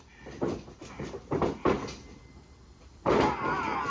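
Thuds and knocks of wrestlers' bodies and knees against a backyard wrestling ring's mat, several in the first two seconds. A louder, longer noisy sound follows near the end.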